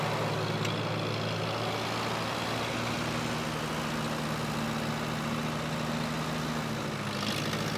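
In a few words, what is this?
tractor engine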